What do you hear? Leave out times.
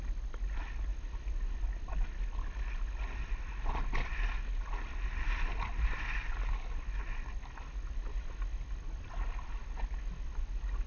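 Water lapping and slapping against the hull of a jet ski drifting on a choppy sea, with many small splashes and knocks over a steady low rumble.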